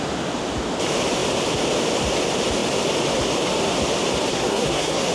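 Steady rush of water pouring over a dam spillway, a dense even roar that turns a little brighter and hissier about a second in.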